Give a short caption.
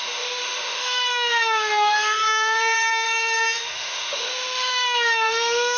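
Handheld trim router running at high speed and cutting into a wooden strip.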